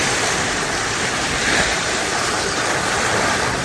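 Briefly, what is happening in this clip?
Sea waves washing in over and around shoreline rocks, a continuous rushing wash that swells with each surge.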